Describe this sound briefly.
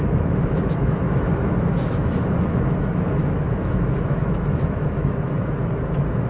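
Car driving at road speed: a steady rumble of tyre and wind noise.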